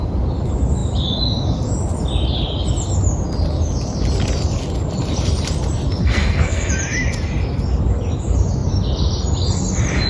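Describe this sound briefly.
Songbirds chirping and singing in short, scattered phrases over a faint, steady low outdoor rumble.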